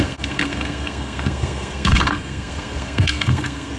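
Light clicks and taps of a metal hook tool working inside the plastic fuel tank of a Stihl 028 chainsaw, fishing out the fuel line and filter, with a louder clatter about two seconds in.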